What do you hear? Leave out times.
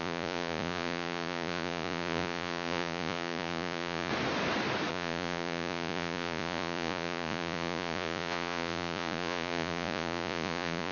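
Steady rushing of water: an even, unbroken hiss with no separate sounds standing out.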